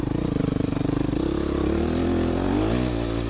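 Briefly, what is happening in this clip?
Dirt bike engine being ridden on a dirt trail, its pitch climbing and dropping over and over as the throttle is opened and closed.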